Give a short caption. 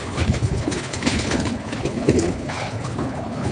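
Domestic pigeons cooing again and again, with scattered soft clicks and knocks in between.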